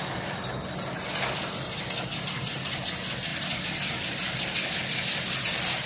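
Chain link fence weaving machine running steadily: a constant motor hum with fast, even clicking from its mechanism.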